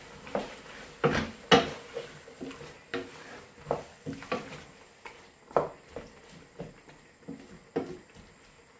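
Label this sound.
wooden spoon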